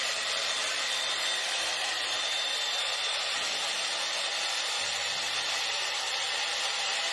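TYMO Volumizer hot air brush (a round blow-dryer brush) running on its cool setting: a steady rush of blown air with a thin, high motor whine as it is drawn through the hair.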